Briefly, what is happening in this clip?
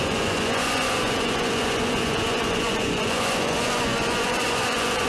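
ZMR180 racing quadcopter's brushless motors and propellers buzzing in flight, heard from its onboard camera, the pitch rising and falling as the throttle changes.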